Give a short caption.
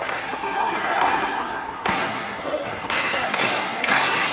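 Ball hockey play on a hard gym floor: repeated sharp clacks and thuds of sticks and ball, with players calling out.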